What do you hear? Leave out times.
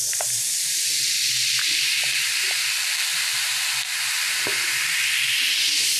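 Carbonated peach soda fizzing in a glass of ice held close.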